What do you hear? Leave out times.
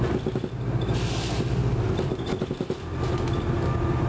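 Detroit Diesel Series 50 inline four-cylinder diesel of a 1996 Nova Bus Classic transit bus running under way, heard from inside the passenger cabin. The engine note rises and drops several times as the bus pulls and eases off, with a few short knocks and rattles from the body.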